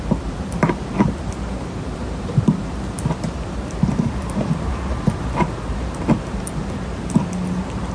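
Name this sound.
puppy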